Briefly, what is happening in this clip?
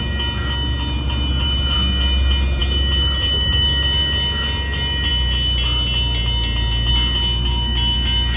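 Passenger train running at the station.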